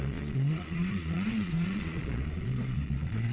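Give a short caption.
Snowmobile engine under way on a packed trail.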